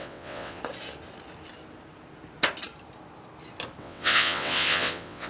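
Scissors snipping thin metal tooling foil, a few sharp separate clicks, followed about four seconds in by a second of crinkling as the foil is handled.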